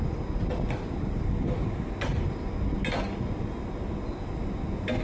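EN76 electric multiple unit standing at the platform before departure, running with a steady low rumble, with five sharp knocks spread unevenly through it.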